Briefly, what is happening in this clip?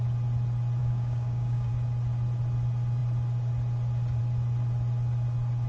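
A loud, steady low hum with a faint higher whine, unchanging throughout.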